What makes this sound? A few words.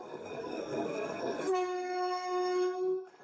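train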